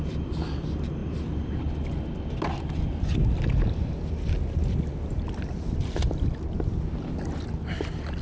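Landing net being handled and dipped in the water at a rocky shoreline: a sharp knock a little under two and a half seconds in, then a brief slosh, with scattered small clicks and wind rumbling on the microphone.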